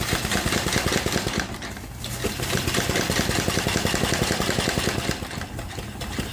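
Small antique single-cylinder horizontal steam engine (2.5-inch bore, 3-inch stroke) running on steam from a small boiler, with a fast, even chuffing of its exhaust beats mixed with steam hiss. The beat dips briefly about two seconds in, then picks up again.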